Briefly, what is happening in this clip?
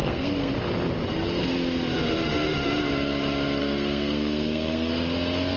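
Fiat 126-based two-cylinder engine of a Matuška F1.26 single-seater racing car, heard from the cockpit and held at high revs.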